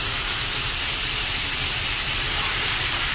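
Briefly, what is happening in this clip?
N-gauge model Shinkansen (KATO 500 series) running along the track close by.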